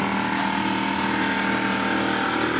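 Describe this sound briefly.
Power saw cutting lumber during the coop build, over a steady motor hum.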